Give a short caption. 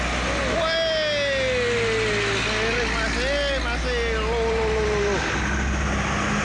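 Trucks passing close at speed one after another, their diesel engines running loud over steady tyre and road noise.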